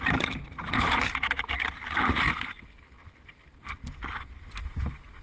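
Pine and birch branches brushing and scraping as a person pushes through them, in three loud rustling bursts with a few sharp cracks over the first three seconds, then a few lighter rustles.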